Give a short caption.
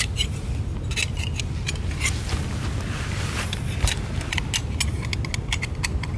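Knife work: irregular sharp clicks and short scrapes.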